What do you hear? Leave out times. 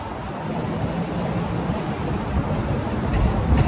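Steady city street noise of passing traffic, with wind on the microphone.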